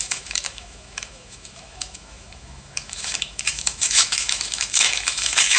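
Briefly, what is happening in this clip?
Small folded paper surprise packet being opened by hand.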